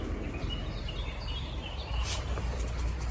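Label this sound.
puppy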